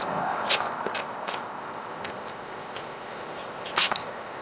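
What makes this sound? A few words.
spray bottle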